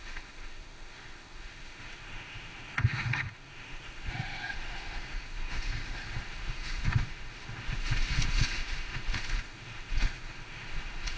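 Mountain bike ridden fast down a rocky dirt trail, heard from a helmet-mounted camera: steady wind rush and tyre rumble, with sharp clatters as the bike hits rocks and bumps, the loudest two about three seconds in and more about seven and ten seconds in.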